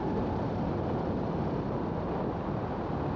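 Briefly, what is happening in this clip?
Racing kart engine running hard, heard from on board the kart, its pitch rising and falling as the throttle is worked through the corners and straights.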